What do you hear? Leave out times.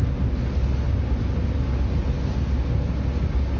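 Cabin noise of a car driving on a wet road: a steady low rumble of tyres and engine with a hiss of road spray and wind.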